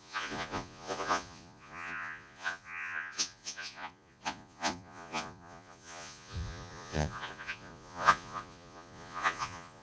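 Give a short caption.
Scattered clicks and knocks of a stirrup-type PCP hand pump and its braided fill hose being handled and connected to an air rifle's fill port.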